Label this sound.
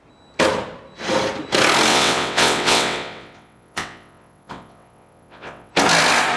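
power tool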